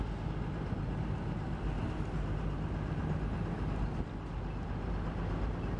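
Diesel-electric hybrid city bus running at close range as it creeps past: a steady low engine hum over the rush of street traffic.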